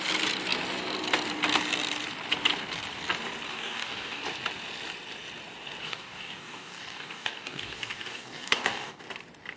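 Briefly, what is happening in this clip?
Giant 3D-printed plastic RC vehicle driving over rough asphalt: its drive whirring, with the clatter and small knocks of plastic parts and wheels on the pavement.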